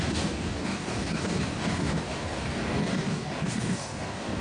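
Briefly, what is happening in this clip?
Freight train cars (autoracks and container cars) rolling past, their steel wheels clacking over rail joints in a repeating rhythm of clusters of clacks.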